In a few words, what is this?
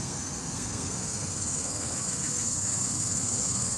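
insects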